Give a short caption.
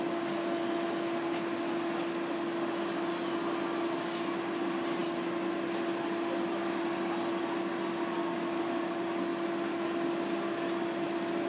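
An engine running steadily, a constant droning tone over a noisy wash.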